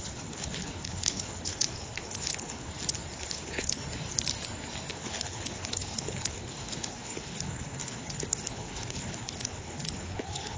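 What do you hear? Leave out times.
Baby fruit bat chewing a piece of banana: quiet, irregular little wet clicks and smacks over a low background hiss.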